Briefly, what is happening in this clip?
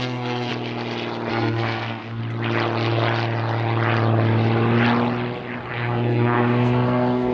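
Zivko Edge 540 V3 aerobatic plane's Lycoming engine and propeller in flight.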